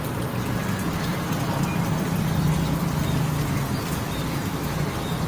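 Low, steady engine hum, growing a little louder around the middle and easing off again, with a few faint high chirps over it.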